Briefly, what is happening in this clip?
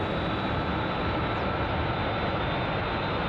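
Four Pratt & Whitney TF33 (JT3D) turbofans of a Boeing KC-135E Stratotanker running up to takeoff thrust for the takeoff roll.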